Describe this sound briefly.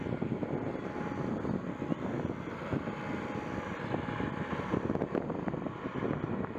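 Airbus Helicopters EC155B1 twin-turbine helicopter running with its main rotor turning as it taxis slowly, a loud steady rotor and turbine noise.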